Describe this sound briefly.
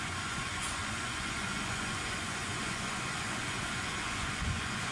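Steady hum and hiss of running processing machinery in a dairy plant's stainless-steel hall.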